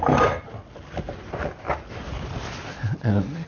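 A glass mixing bowl is set down on a kitchen countertop: a short clatter of knocks in the first half-second, then quieter handling noises.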